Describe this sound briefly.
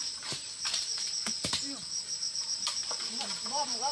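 Steady high-pitched chorus of insects, crickets or cicadas, with scattered sharp clicks and knocks throughout.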